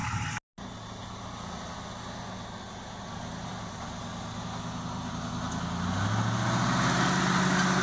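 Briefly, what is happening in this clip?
Chevrolet Z71 pickup truck driving off across grass.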